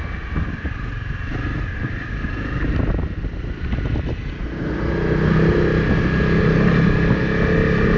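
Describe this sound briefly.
Honda CRF250Rally's single-cylinder engine running under way, with wind noise on the microphone.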